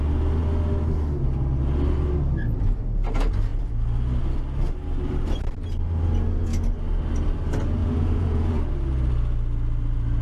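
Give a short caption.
Case 580 Super K backhoe's diesel engine heard from inside the cab, its speed rising and falling several times as the loader pushes snow. Short knocks and clanks come from the machine now and then.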